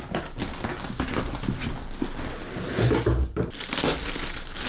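Cardboard box being opened and a bag's clear plastic wrapping crinkling and rustling as it is pulled out and handled, with irregular crackles and a few louder rustles about two and a half and three and a half seconds in.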